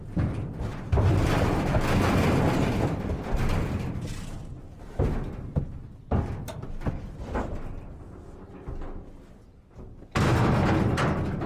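Cattle, a black bull and a white-faced cow, loading into a livestock trailer: hooves clattering on the trailer floor and the trailer rattling, with sharp knocks about five and a half and six and a half seconds in and a loud bang near the end.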